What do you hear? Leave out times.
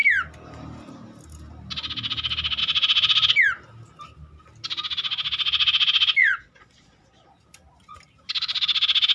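Common iora (cipoh) calling.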